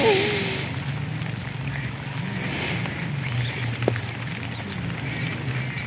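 A faint, short, wavering bird call about a third of half a second in, over a low steady background sound.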